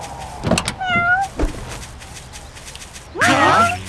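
A cat meowing: a short meow about a second in and a louder, longer one near the end, with a brief knock just before the first.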